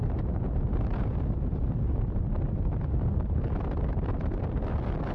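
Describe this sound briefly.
Wind rushing and buffeting the microphone at the open window of a moving truck, a loud, steady rush heaviest in the low end.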